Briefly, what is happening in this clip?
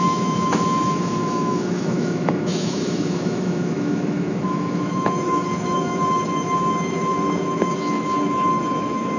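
Automatic car wash machinery running.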